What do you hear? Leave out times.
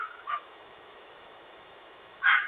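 A dog barking in three quick pairs of sharp barks, heard through a doorbell camera's narrow-band microphone.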